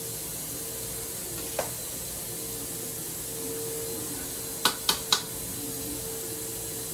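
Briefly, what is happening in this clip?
Steady kitchen hiss with a faint steady hum, broken by a few sharp clicks.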